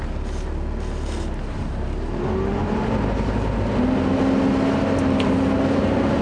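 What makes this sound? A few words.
bus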